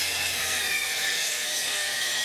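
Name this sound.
miter saw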